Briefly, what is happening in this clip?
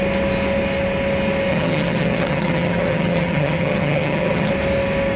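Steady electrical hum with a constant mid-pitched tone over a low hiss, with a couple of faint clicks.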